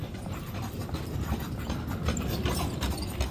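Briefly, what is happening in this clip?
Footsteps on a hard tile store floor, with irregular knocks and rubbing from a handheld phone over a low rumble.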